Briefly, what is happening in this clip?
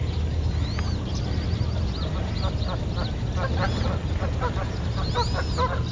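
Waterfowl calling.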